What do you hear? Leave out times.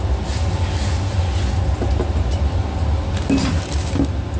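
Flour being sprinkled and spread by hand over a wooden cutting board: faint brushing over a steady low hum.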